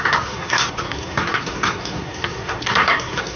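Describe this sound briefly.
Steel tools clinking and clicking on the bolts of a steel tractor brush guard as they are loosened.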